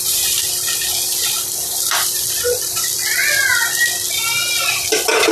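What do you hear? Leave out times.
Egg and green vegetables sizzling softly in an oiled frying pan, the heat just switched off.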